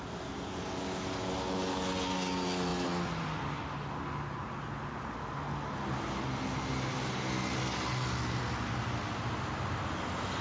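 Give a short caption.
Steady traffic on a multi-lane road, with cars passing one after another.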